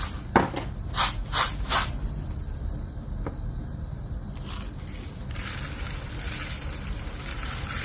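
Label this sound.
rice pouring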